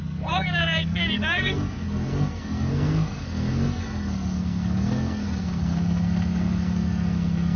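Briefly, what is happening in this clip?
Polaris Sportsman 850 ATV's twin-cylinder engine running hard in deep mud. It holds steady revs, steps its pitch a couple of times.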